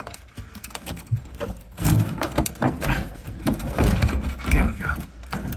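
A black-painted wooden box with a wire-mesh front being shifted and turned among clutter: a run of knocks, scrapes and clatter, loudest about four seconds in.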